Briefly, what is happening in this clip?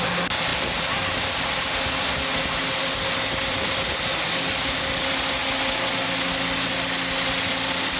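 Truck-mounted high-pressure water-jet runway rubber and paint removal unit running steadily: the truck's engine and pump drone under a continuous hiss of water jets and vacuum recovery.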